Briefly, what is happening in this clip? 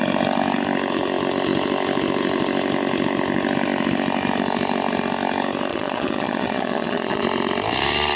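Two-stroke chainsaw cutting into a tree stump at high revs.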